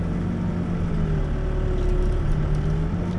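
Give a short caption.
Backhoe's diesel engine running steadily while digging, heard from inside the cab.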